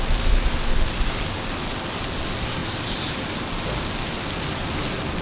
Palmer Square, Chicago, IL, USA - Sprinkler in Backyard
Hot, summertime, sprinkler in backyard, dad & 2-1/2 year old girl playing hide & seek... birds, cta train, air conditioner.